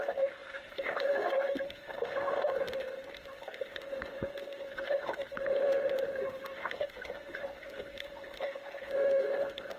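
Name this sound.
water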